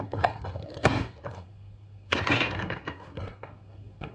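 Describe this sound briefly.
Hard plastic toy playset and track pieces being handled and fitted together: clusters of clicks, clacks and knocks separated by short pauses.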